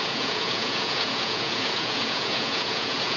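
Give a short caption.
Heidelberg sheetfed offset printing press running at speed: a steady, even mechanical noise from its cylinders, rollers and sheet feed.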